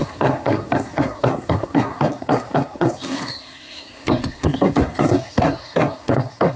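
Two meat cleavers chopping chicken breast on a wooden board in a fast, even rhythm of about five strokes a second, breaking off briefly about three and a half seconds in before carrying on.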